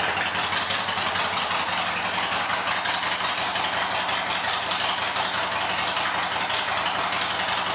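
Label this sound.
motorcycle engine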